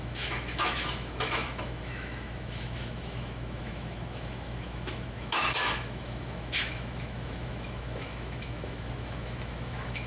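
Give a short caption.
Small metal carburetor parts and tools being handled on a workbench: a few scattered clinks and rattles.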